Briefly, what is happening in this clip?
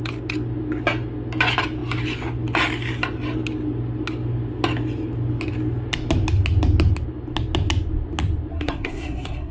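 Two metal spatulas chopping, tapping and scraping frozen ice cream on a steel cold plate and against a square metal mould. They make a quick, irregular run of sharp metallic clicks and scrapes over a steady low hum.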